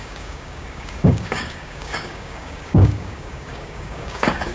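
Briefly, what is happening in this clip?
Slow, heavy footsteps on a hard floor.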